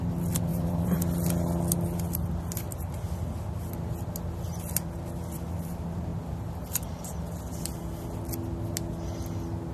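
Scattered light clicks and soft handling noise as grafting tape is worked over the cut top of a scion, over a steady low hum.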